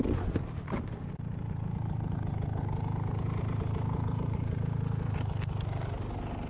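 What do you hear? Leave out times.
Dirt bike engines revving hard in repeated bursts, the pitch sweeping up and down, with scraping and clattering over rock.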